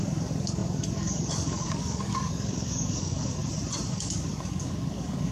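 A steady low mechanical hum, with a steady high hiss above it and several short sharp clicks or chirps scattered through the middle.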